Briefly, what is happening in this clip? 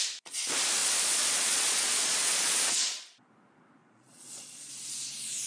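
Homemade potassium-nitrate sugar-propellant end-burner rocket motors firing: a loud, steady rushing hiss in several separate bursts that cut off sharply.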